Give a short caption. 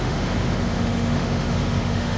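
Diesel locomotive engine running with a steady low drone that slowly fades a little.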